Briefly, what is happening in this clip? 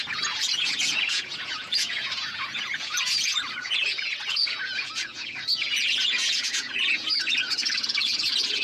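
A flock of budgerigars chattering continuously: a dense, overlapping stream of short, high chirps and warbles from many birds at once.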